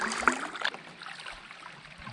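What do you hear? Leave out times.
Kayak paddle strokes in calm canal water: blades dipping and splashing, with water trickling off them.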